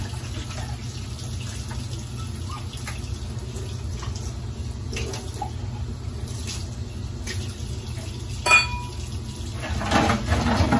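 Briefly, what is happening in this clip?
Kitchen tap running into a stainless steel sink while dishes are washed by hand. Scattered clinks and knocks of dishes come through now and then.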